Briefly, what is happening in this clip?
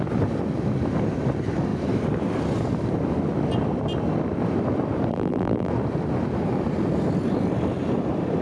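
Steady wind rush on the microphone of a moving motorbike, with the bike's engine and tyre noise under it.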